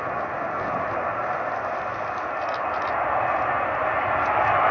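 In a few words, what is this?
jet airliner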